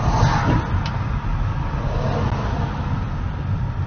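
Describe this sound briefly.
Car driving recorded from a dashcam: steady engine and road rumble.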